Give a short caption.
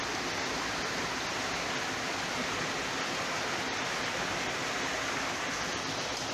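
Dry dock being flooded: water pouring in over the gate and churning alongside a narrowboat's hull, a steady rush. A few light knocks break through.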